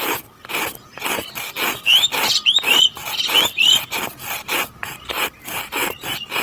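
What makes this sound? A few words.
trowel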